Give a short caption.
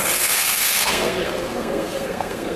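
A firework rocket going off.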